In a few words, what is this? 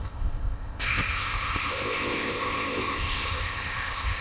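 kitchen tap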